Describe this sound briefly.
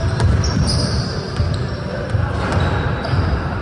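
Basketballs bouncing on a hardwood gym floor, the dribbles and thuds echoing through the large hall, with scattered short, high sneaker squeaks.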